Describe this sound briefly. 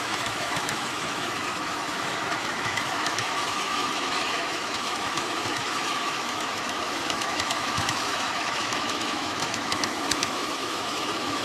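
G-scale garden-railway train rolling along the track, heard from on board the caboose.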